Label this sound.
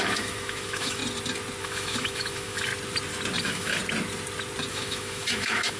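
degu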